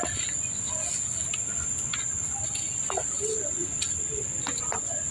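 Steady high-pitched insect chorus, with four sharp brief clicks: one just after the start, one about three seconds in and two close together near the end.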